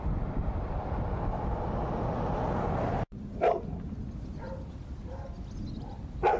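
Wind rumbling on the microphone, cut off abruptly. Then a dog barks three times: once, and after a pause twice close together near the end, with fainter yips in between.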